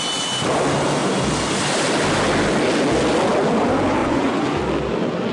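Jet engine of a jet-powered school bus drag racer running at full power, a loud steady rushing noise; a thin high whine at the start fades out under it.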